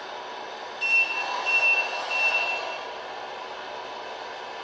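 The MFC-03 sound unit of an RC Scania truck plays three short, high reversing beeps about a second in, over its steady simulated engine sound.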